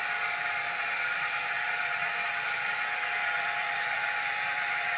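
Steady running sound of a four-unit N scale BLI Paragon EMD F3 model locomotive set pulling a hopper train, a continuous even whir with a few held tones.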